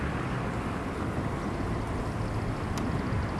Fuli Township, Hualien County - beside the tracks
beside the tracks, Traffic Sound, Train traveling through, Very hot weather
Zoom H2n MS+ XY